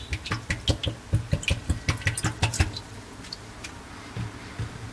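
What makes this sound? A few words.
dishwasher filter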